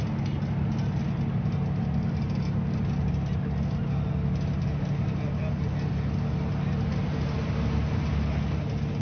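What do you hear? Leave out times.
Steady engine and road drone of a moving bus heard from inside the cabin, with a constant low hum.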